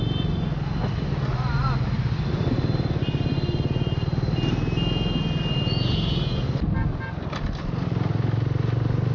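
Bajaj Pulsar 135's single-cylinder engine running as the motorcycle is ridden through traffic, its note easing off briefly about seven seconds in. Vehicle horns honk several times around it, the longest from about five to seven seconds in.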